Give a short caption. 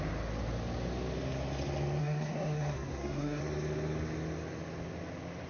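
Ambulance engine running steadily as the ambulance pulls slowly out of the station.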